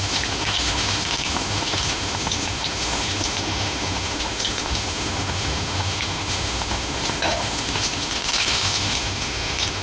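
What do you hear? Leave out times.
Fish pieces frying in shallow oil in a steel pan, sizzling with many small crackling pops. The sizzle slowly dies down with the flame turned off and the fish done.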